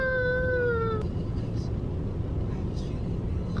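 A woman's drawn-out, high-pitched 'ahh' of alarm that falls in pitch and ends about a second in, followed by a steady low rumble inside a car cabin.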